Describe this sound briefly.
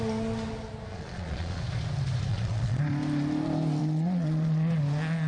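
An MG ZR rally car's engine held at high revs as it passes on a gravel stage.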